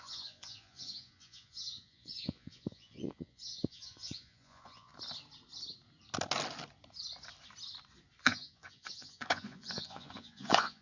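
Small plastic toy trucks being handled: scattered light knocks and clicks of hollow plastic, with a few louder rustles or knocks about six and a half, eight and a half and eleven seconds in. Short high chirps repeat a few times a second behind it.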